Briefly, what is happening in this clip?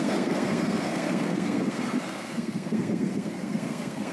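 Sea surf washing in over a rocky shoreline: a continuous rush of water that swells louder a few times and ebbs again.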